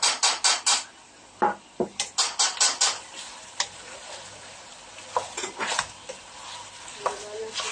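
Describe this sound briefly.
Wooden spoon knocking and scraping diced vegetables off a plate into a cooking pot.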